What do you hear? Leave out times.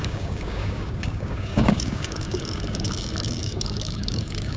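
Steady wind and water noise around a boat on open water.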